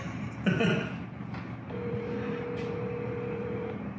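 Telephone ringback tone through a smartphone's speaker: one steady ring lasting about two seconds, starting about two seconds in, while the call waits to be answered. A man laughs briefly just before it, under a second in.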